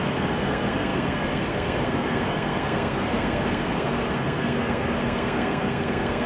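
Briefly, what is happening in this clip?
Steady hum of an E7-series Shinkansen train standing at the platform, its air-conditioning and equipment fans running, with a few steady tones over an even hiss.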